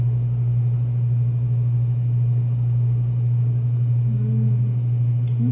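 A steady low hum throughout, with a person's short closed-mouth 'mmm' of enjoyment twice near the end while tasting food.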